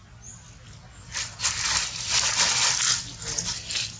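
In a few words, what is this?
dry leaves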